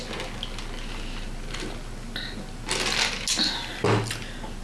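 Light clicks and rustles from a plastic drink cup being handled after a sip through a straw, then a single sharp knock about four seconds in as the cup is set down on the table.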